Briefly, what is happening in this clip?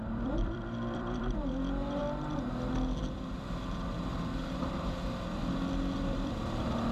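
Tuned 2014 Nissan GT-R's twin-turbo V6 on E85, heard from inside the cabin, pulling hard on track: the engine note climbs in pitch repeatedly as the car accelerates, with a few brief breaks in the sound.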